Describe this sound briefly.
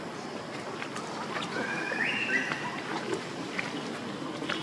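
Outdoor background hiss with scattered faint ticks and taps.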